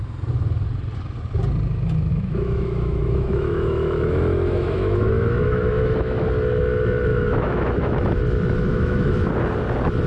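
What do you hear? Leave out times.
Yamaha Aerox 155 scooter's single-cylinder engine pulling hard from a start, its CVT fitted with an RS8 V3 racing pulley set.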